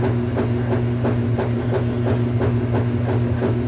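A small motor humming steadily, with a regular tick about three times a second.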